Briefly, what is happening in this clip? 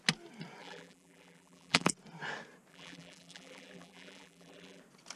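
Ice-climbing hardware jangling and clinking on the climber's harness, with scraping and scattered sharp clicks from ice tools and crampons worked into snow-covered ice.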